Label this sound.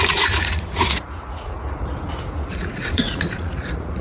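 dishes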